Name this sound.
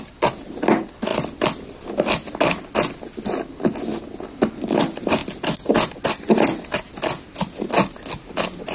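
tapping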